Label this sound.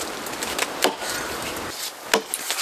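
axe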